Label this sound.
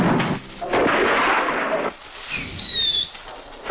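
firecrackers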